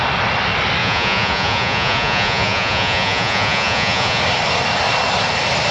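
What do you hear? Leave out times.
Boeing 747-400's four turbofan engines on final approach.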